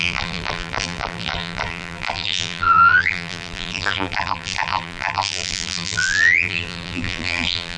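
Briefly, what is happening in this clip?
Indian ringneck parakeet calling close up: bouts of rapid clicking chatter, short whistles that rise in pitch, and harsh scratchy squawks, with a few brief pauses between bouts.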